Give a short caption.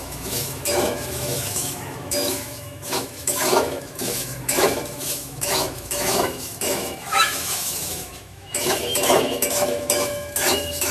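Metal spatula scraping and stirring raw atap rice grains around a steel karahi as they dry-roast, the grains rattling against the pan.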